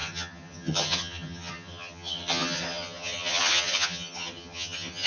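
Tender plant shoots being snapped off by hand and the leaves around them rustling: a handful of sharp snaps about a second in, then a quick run of snaps and rustling in the middle and a few more near the end.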